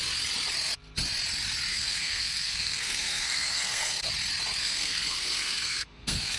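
Compressed-air blow gun on an air hose, giving a loud, steady hiss as it blows rat-nest debris out of a riding mower's engine. The air stops briefly about a second in and twice near the end.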